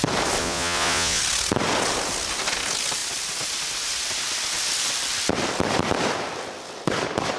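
A chain of Funke Donnervögel flying firework 'birds' hissing as they fly through the air. Sharp bangs come once near the start, once about two seconds in, then several in quick succession in the second half as the birds end in their reports.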